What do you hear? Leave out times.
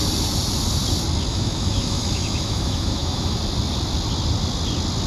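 Steady high chorus of field insects over a low wind rumble on the microphone, with a few sharp clicks.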